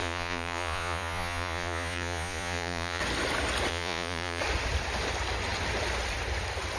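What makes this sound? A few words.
water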